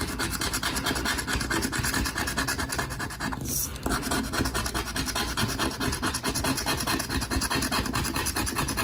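A coin scraping the scratch-off coating from a lottery ticket in rapid, repeated back-and-forth strokes, with a short pause about three and a half seconds in.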